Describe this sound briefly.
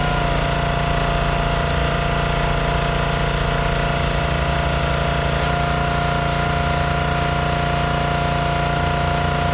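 Small gasoline engine of a Performance Built log splitter running steadily while wood is split, its note shifting briefly a few times.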